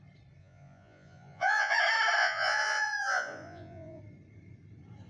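A rooster crowing once: a single cock-a-doodle-doo about two seconds long, starting nearly one and a half seconds in and trailing off.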